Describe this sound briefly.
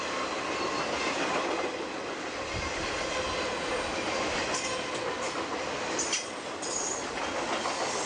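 Conrail diesel freight train passing: the locomotive's air horn sounds one long blast.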